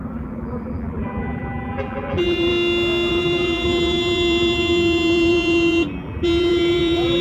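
Vehicle horn sounding two long steady blasts in street traffic: the first starts about two and a half seconds in and is held for about three and a half seconds, the second follows after a short break and lasts about a second.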